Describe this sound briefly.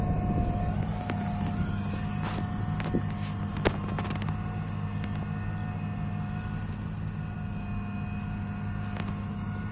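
Combine harvester running steadily as it harvests grain.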